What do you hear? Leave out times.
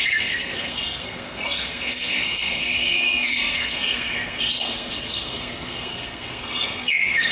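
Several small birds chirping and calling over one another.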